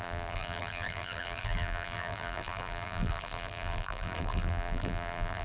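A small hooked snook splashing and thrashing at the water's surface as it is reeled in toward the boat. Wind rumble on the microphone and a steady hum run underneath, with a single knock about three seconds in.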